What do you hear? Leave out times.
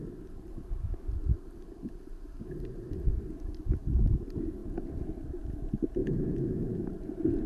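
Muffled underwater noise heard by a submerged camera: a low churning rumble of water moving around it.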